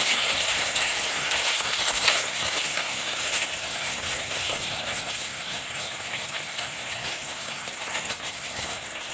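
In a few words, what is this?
frying chicken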